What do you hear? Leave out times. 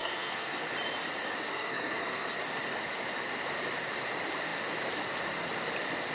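Crickets chirping in a steady night chorus: a continuous high-pitched trill with a rapid, regular pulsing over it.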